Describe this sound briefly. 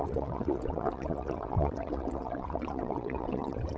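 Exhaled air bubbling from a scuba diver's regulator underwater: a steady gurgling crackle of many small bubbles.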